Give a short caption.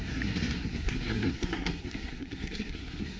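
Kona Process 153 29 full-suspension mountain bike ridden on a dirt trail: a steady rumble of tyres over the ground, broken by frequent short knocks and rattles from the bike over bumps.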